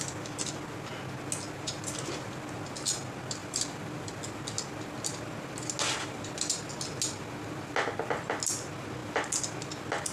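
A small blade scraping the enamel insulation off copper winding wire on a toroidal transformer. Light scratching with scattered sharp metallic clicks, more of them in the second half, over a steady low hum.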